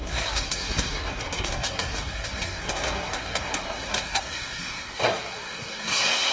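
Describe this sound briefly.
Steam beam engine at work.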